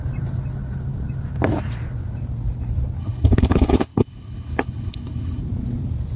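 A few sharp knocks and clicks from objects being handled, with a cluster of louder knocks about three and a half seconds in, over a steady low hum.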